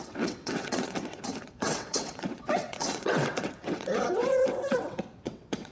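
Pug's nails clicking and tapping on a tile floor as it shifts about, with a short wavering whine about four and a half seconds in.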